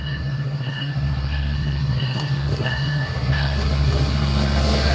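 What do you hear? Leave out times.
Metrolink F125 diesel locomotive approaching with a commuter train.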